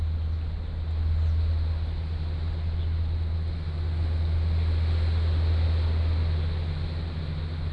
珠螺村, Nangan Township - On the coast
On the coast, Sound of the waves
連江縣, 福建省, Mainland - Taiwan Border